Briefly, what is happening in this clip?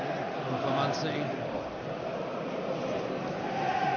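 Large football stadium crowd, a continuous noise of thousands of voices with chanting swelling and falling.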